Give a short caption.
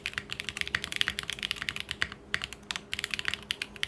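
Typing on a Monokei x TGR Tomo mechanical keyboard with hand-lubed Geon (Tecsee) Clear long-pole switches in an aluminum plate, with no foams. The sound is rather high pitched and is picked up close by a condenser mic. A few separate key presses come first.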